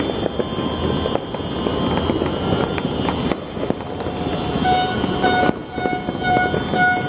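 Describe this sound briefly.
Fireworks and firecrackers going off all around: a continuous dense crackling.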